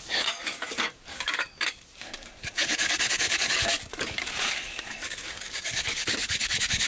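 A peeled onion being grated on a metal grater over a stainless steel bowl: quick, even rasping strokes that start about two and a half seconds in. Before that come a few light knocks as the grater and bowl are handled.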